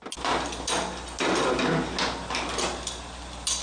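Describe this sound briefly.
Stainless steel sheet-metal firewall being handled and fastened to the aluminium fuselage sides with clecos: scattered sharp metal clicks and short scraping rattles.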